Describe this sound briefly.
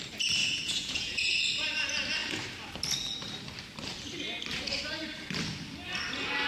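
Futsal ball thuds and kicks, with short high squeaks of players' shoes on a hardwood gym floor, echoing in the hall.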